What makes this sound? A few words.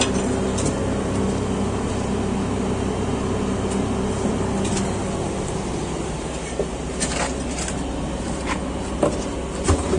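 bricks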